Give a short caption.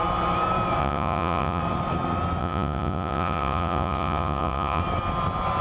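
DJI Phantom quadcopter's motors and propellers running in a hover, heard close up from the drone's own camera: a steady whine whose pitch wavers slightly as the motors adjust, over a rushing noise of prop wash.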